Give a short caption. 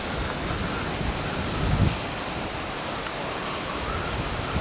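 Steady rushing outdoor noise.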